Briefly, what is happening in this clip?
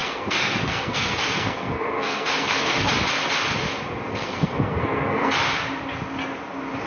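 Aluminium grill-making machine running as a flat aluminium strip is fed through its rollers, clattering with uneven, rapid metallic knocks over a faint steady hum.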